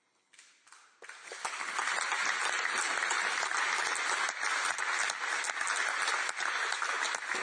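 A chamber full of people applauding, starting about half a second in, quickly growing loud, and beginning to die away near the end.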